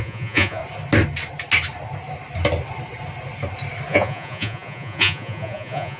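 Cleaver chopping lotus root on a thick wooden chopping block: about half a dozen sharp chops at uneven intervals.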